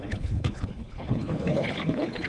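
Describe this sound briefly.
Wind buffeting the microphone and water moving around a small boat at sea.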